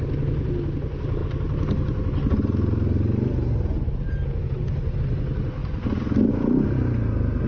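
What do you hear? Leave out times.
ATV engine running while the quad is ridden along a gravel trail, its engine note rising and easing with the throttle. It is heard close up from the handlebars.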